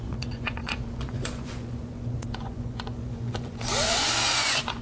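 Cordless drill driving a screw into a tripod foot: a few faint clicks of handling, then the drill whirs for about a second near the end as the screw runs in, with a click or two after it stops.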